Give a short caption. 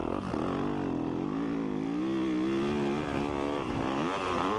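2019 Yamaha YZ250F's four-stroke single-cylinder engine revving up and down under hard riding.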